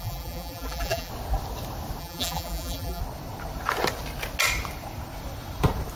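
Sharp, scattered cracks and clicks of sticks at a small wood campfire being tended by hand, over a quiet background; the loudest is a single sharp crack about two-thirds of the way through.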